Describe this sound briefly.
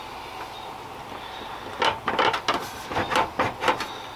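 Sliding glass shower door panels clunking and rattling in their metal track and rollers as they are worked loose, in three short runs of knocks.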